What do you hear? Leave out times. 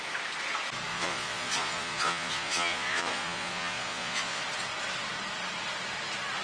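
Busy market ambience with background voices and a steady hiss.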